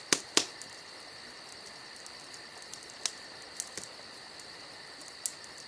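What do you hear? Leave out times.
Crickets chirping in a steady, unbroken chorus, with scattered sharp clicks.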